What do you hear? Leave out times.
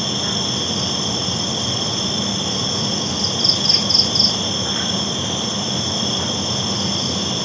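Night insect chorus, crickets: several high, steady, unbroken trills.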